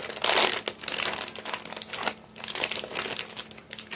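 Crinkling of a plastic bag of Cheesies Jalapeño snacks being handled and opened, in dense irregular rustles. Busiest in the first two seconds, it thins out after a short lull midway.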